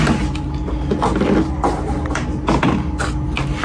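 Aluminium foil crinkling and steel food containers clinking on a plastic tray as a meal tray is uncovered, a string of irregular sharp clicks and rustles.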